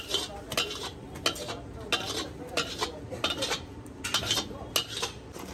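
Metal spatula scraping the inside of a large iron kadai, clearing off sticky candy syrup in quick repeated strokes, about three a second, with a short pause partway through. The scraping stops near the end.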